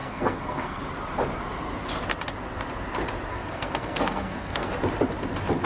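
Railway brake van rolling slowly along the track: a steady low rumble with irregular sharp clicks and clanks from the wheels on the rails.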